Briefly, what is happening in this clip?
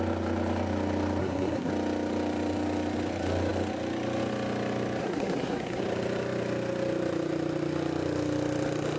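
Makita JV001G 40V XGT brushless barrel-grip jigsaw running non-stop while cutting plywood along a marked line. Its tone shifts a few times as the cut goes on.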